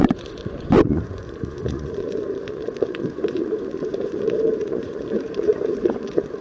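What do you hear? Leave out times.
Underwater ambience picked up by a submerged camera.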